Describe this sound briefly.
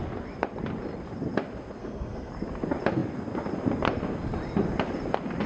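New Year fireworks and firecrackers going off in a continuous barrage of bangs, booms and crackling with no pause.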